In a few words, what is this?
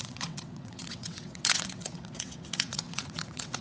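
card pack wrapper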